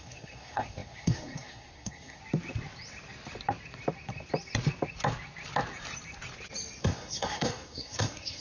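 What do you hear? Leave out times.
Meat cleavers chopping raw chicken wings on thick round wooden chopping blocks.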